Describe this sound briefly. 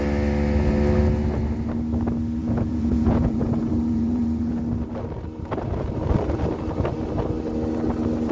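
Motorboat engine speeding up.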